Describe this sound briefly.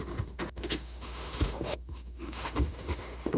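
A cardboard parcel being unpacked by hand: scattered knocks, taps and rustles of cardboard and paper.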